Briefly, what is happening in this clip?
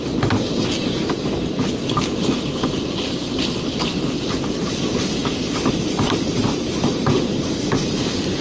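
Chicken pieces sizzling in a small frying pan on a gas-canister camp stove, with the burner hissing steadily.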